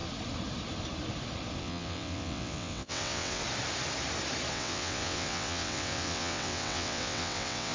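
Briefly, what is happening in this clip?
Rushing water heard in several cuts.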